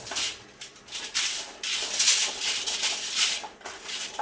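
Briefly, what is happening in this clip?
Hands tossing halved baby potatoes and chickpeas on a foil-lined sheet pan: the aluminium foil rustles and crinkles in short, irregular scrapes as the pieces are pushed around.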